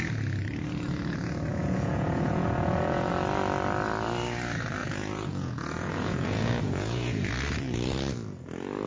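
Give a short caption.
Several sport quads and enduro motorcycles passing one after another, engines revving up and dropping off repeatedly with gear changes, the notes overlapping.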